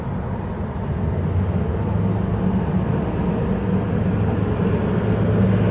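Steady low mechanical hum over a wash of noise, growing slightly louder toward the end.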